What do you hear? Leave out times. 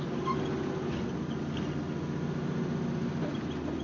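Garbage truck's engine running, heard from inside the cab as the truck drives on, its pitch rising and falling with speed.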